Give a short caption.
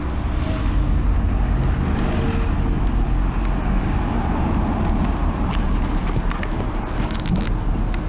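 Street traffic: a steady low rumble of road vehicles passing.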